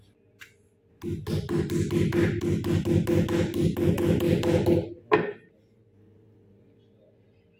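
A metal meat tenderizer mallet pounds a thin slice of raw meat on a wooden chopping block, flattening it. It beats in a rapid, even run of about five blows a second for nearly four seconds, then gives one louder knock.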